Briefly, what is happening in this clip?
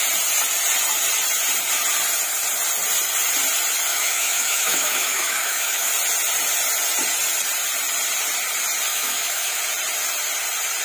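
Vegetables frying in oil in an aluminium pressure cooker over a gas flame, giving a steady sizzling hiss.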